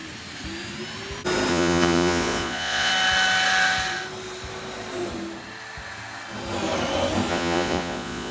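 Cordless drill spinning a hole saw that cuts through a wooden door, the motor whine rising and falling in several spurts and loudest from about one and a half to three and a half seconds in. Partway through, the hole saw is run in a bowl of water to keep it from overheating, and near the end it spins at a steady, higher whine.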